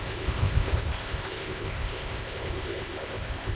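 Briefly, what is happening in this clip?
Steady splashing and hiss of water spraying from splash-pad fountain jets into a shallow play pool.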